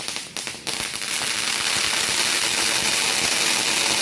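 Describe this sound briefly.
Ground fountain firework.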